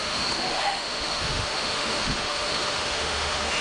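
Crickets chirping: a steady pulsing trill over a loud hiss, cut off abruptly near the end. It is the comic 'crickets' effect for the awkward silence after a joke that fell flat.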